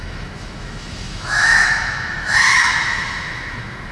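A crow cawing twice, two harsh calls about a second apart.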